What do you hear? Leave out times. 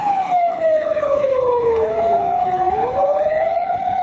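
Sirens of several Japanese fire engines on an emergency run, their rising and falling wails overlapping.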